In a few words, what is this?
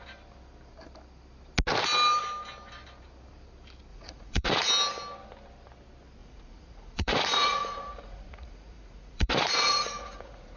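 rifle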